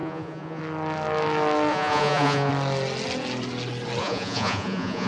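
Extra 300S aerobatic plane's Lycoming engine and MT propeller droning in flight. Its pitch slides down from about halfway through.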